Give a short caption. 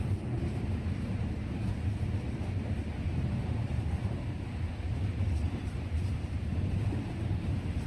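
Alishan Forest Railway passenger carriage running along the line, a steady low rumble heard from inside the car.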